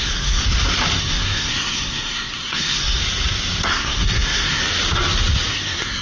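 Ribeye and sirloin steaks sizzling on a hot grill grate, a steady hiss of fat and juices cooking. About halfway in come several sharp clicks as a metal fork knocks against the grate while the steaks are turned and lifted.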